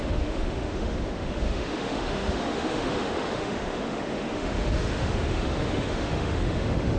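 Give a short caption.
Small ocean surf washing up the beach and drawing back, with wind buffeting the microphone.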